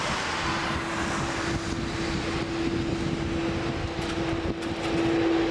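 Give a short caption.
Boeing 787-8 airliner's GEnx turbofan engines running at low thrust as it taxis.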